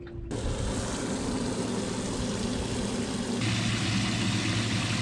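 Boat livewell pump switching on about half a second in and running with a steady hum, water hissing into the well; it gets louder about three and a half seconds in.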